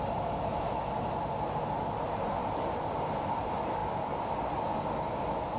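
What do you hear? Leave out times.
Kyoto Municipal Subway Tozai Line train running between stations in its tunnel, heard from inside the car: a steady rumble and rush of wheels on rail with a thin high tone held throughout.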